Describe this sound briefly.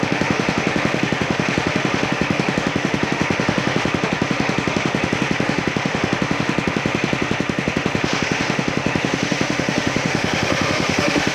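Large engine-driven table circular saw running steadily while ripping a sengon (albasia) board lengthwise, the engine's steady running note under the hiss of the blade in the wood.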